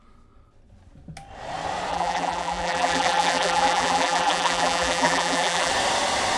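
Small handheld hair dryer switched on with a click about a second in, then blowing steadily with an even rush of air. It grows louder about two and a half seconds in.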